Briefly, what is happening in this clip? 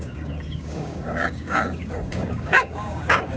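Dog barking.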